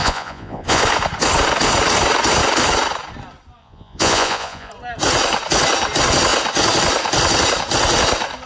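Gunfire on a shooting range: a quick string of shots at about two to three a second, a break of about a second near the middle, then another steady string of shots.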